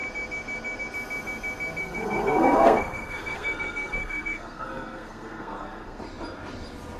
Underground from Goodge Street to Euston Stations
Travelling from Goodge Street (Tottenham Court Road) to Euston Station.